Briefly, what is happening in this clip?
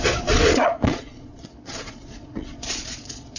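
Movement close to the microphone.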